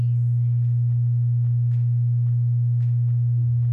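A loud, steady low hum at one unchanging pitch, with fainter steady overtones above it and no rise or fall. It drowns out the race, leaving only a few faint clicks audible.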